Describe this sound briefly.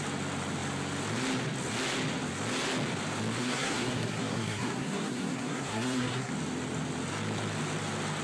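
Rolls-Royce Meteor V12 tank engine running on a test stand.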